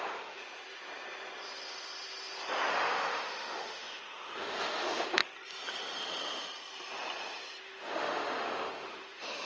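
Breathing into a headset microphone: repeated breaths every two to three seconds over a faint steady hum, with one sharp click about four and a half seconds in.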